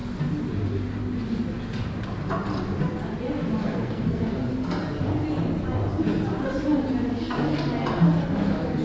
Bergisch Gladbach, Deutschland - Bensberg, Technologie Park, exhibition opening
Inside a bureau or office building of the Technologie Park during an exhibition opening of local artists. The sound of the room and the audience before the opening concert - an anouncement.
soundmap nrw - social ambiences, art places and topographic field recordings